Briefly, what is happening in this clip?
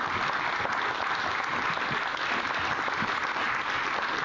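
Theatre audience applauding steadily and loudly for the cast's bows.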